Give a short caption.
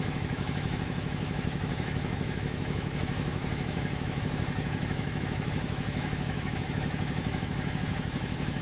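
Band sawmill running steadily, its blade cutting lengthwise through a large teak log, with a constant mechanical drone and a steady high whine.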